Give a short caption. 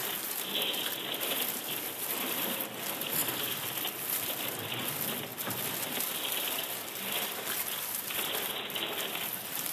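Computer-processed field recording of thawing pond ice sheets cracking and breaking, heard as a dense, continuous crackle of many small clicks.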